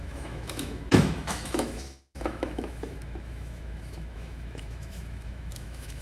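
Paper being handled on a desk: a few knocks and rustles, the loudest about a second in, then faint ticks, over a steady room hum.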